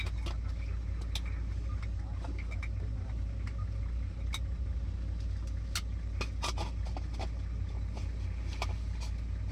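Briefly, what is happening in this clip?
Steady low rumble of an idling vehicle engine.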